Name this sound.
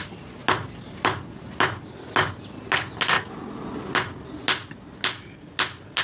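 hammer on anvil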